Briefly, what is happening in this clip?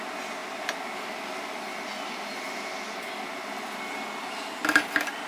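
A steady fan-like hiss with a few light clinks and knocks of an enamel pot and dishes.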